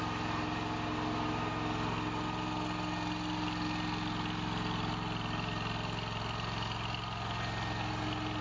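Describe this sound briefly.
Razorback mini track loader's engine running steadily while the loader is driven and worked on its joystick.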